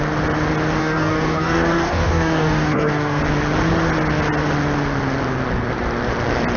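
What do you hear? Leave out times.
Wind buffeting the microphone of a camera riding on an E-flite Corsair RC plane, over the steady hum of its electric motor and propeller. The motor's pitch wavers.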